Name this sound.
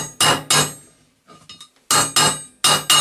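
hammer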